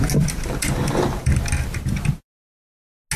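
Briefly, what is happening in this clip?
Light clicks and scrapes of needle-nose pliers and fingers working a small plug connector loose from a camera's main circuit board.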